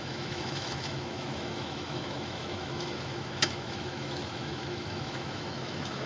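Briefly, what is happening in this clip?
Whirlpool Duet front-load washer running with its replacement control board: a steady low mechanical hum.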